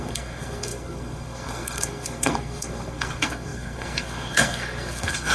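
Light plastic clicks and taps of makeup items being handled and set down, with one sharp click about four and a half seconds in.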